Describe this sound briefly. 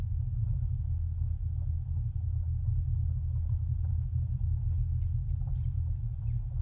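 Boat engine running at slow, no-wake speed: a steady low rumble with no change in pitch.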